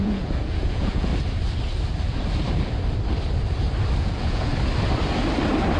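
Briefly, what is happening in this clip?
Snowboard sliding and scraping over hard, tracked piste snow while riding downhill, with wind rushing over the action camera's microphone as a steady noise.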